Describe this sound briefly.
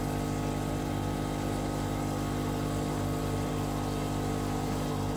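RedStarfish SQ-90 mini protein skimmer running: its small pump gives a steady, even hum with an airy hiss over it.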